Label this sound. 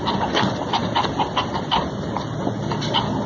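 dog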